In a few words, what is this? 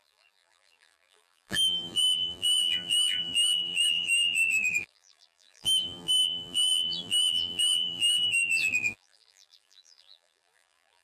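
cuckoo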